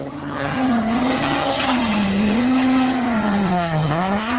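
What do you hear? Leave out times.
Rally car engine at full effort on a gravel stage, its pitch climbing, dropping and climbing again as it accelerates, brakes and shifts through bends, with the rush of tyres throwing loose gravel. It comes in quietly.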